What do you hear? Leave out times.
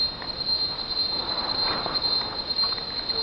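Insects trilling in a steady high-pitched drone.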